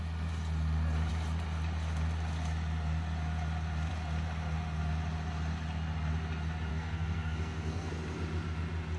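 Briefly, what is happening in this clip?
Diesel engine of a small Komatsu crawler bulldozer running steadily under load as it grades loose dirt, a continuous low drone.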